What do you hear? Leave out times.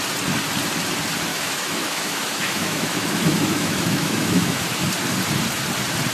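Steady rain falling on leaves and the ground, an even hiss throughout.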